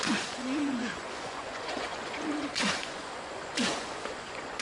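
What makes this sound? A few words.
water splashing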